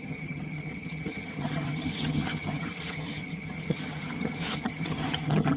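Steady high-pitched drone of insects, with a few sharp clicks, then a burst of loud knocks and rustling near the end.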